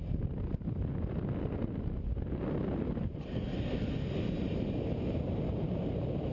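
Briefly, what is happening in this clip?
Wind rushing over a helmet camera's microphone during parachute canopy flight: a loud, steady low rumble.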